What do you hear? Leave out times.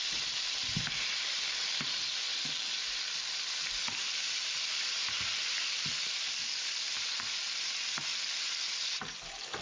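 Coated clams frying in a shallow pan of hot oil.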